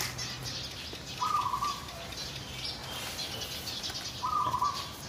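Baby macaque giving short, high squeaking calls, three of them about two and a half seconds apart, with faint higher chirps in between.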